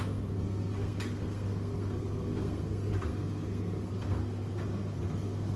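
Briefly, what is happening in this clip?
Indesit IDC8T3 8 kg condenser tumble dryer in its cooldown phase, drum turning and fan running with the heater off: a steady low hum and rumble, with scattered light clicks.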